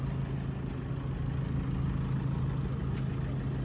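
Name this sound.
van engine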